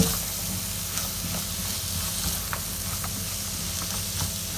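Chopped vegetables sizzling in oil in a hot frying pan while being stirred with a silicone spatula, with light scrapes and taps of the spatula against the pan. One sharper tap comes just after the start.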